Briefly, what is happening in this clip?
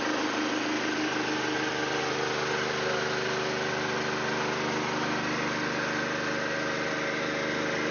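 A motor-driven machine running steadily.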